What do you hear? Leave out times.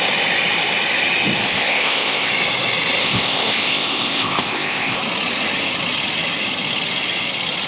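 Radio-controlled full-metal Tiger tank driving across grass: a steady mechanical whine and hiss from its drive motors, gearboxes and metal tracks.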